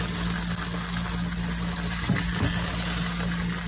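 Small pancakes sizzling faintly in a hot skillet, over a steady low hum. Two light clicks of the spatula against the pan a little past two seconds in.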